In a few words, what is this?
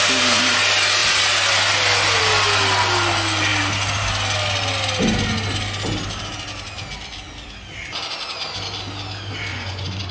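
angle grinder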